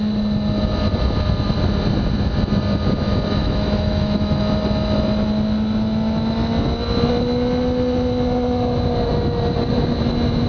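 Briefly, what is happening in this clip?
2017 Suzuki GSX-R1000R's inline-four engine running at steady road speed.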